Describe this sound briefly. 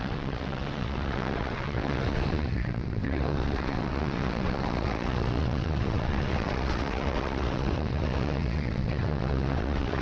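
Steady rush of wind over the microphone of a camera carried by a skier going down a groomed piste, mixed with the hiss of skis sliding on the snow.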